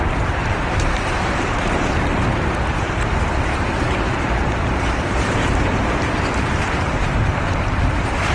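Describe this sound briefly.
Wind buffeting the microphone over the steady wash of sea water along the shore.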